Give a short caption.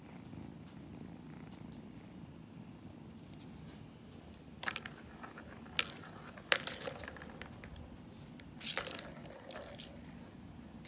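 Kittens purring, a steady low rumble.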